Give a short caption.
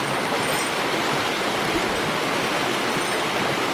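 Mountain headwater stream rushing over rocks and shallow riffles: a steady, even wash of running water.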